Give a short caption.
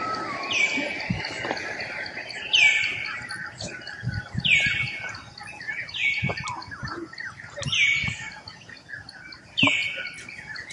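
An animal calling over and over.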